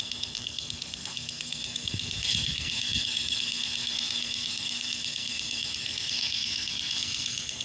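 Impact lawn sprinkler ticking rapidly and evenly, about eight ticks a second, over the hiss of its water jet. A few soft low thumps come about one and a half to two and a half seconds in.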